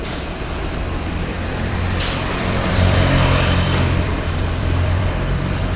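A motor vehicle passing close by: a low engine hum and road noise swell about one and a half seconds in, peak around the middle and ease off, over a steady urban background.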